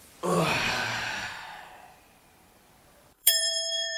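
A man's long, loud sigh as he flops back onto the bed, fading out over about a second and a half. Near the end, a bright bell-like ding starts suddenly and keeps ringing.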